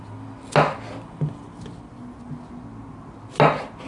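Kitchen knife chopping through the ends of a cucumber onto a wooden cutting board: two sharp chops about three seconds apart, with a lighter knock shortly after the first.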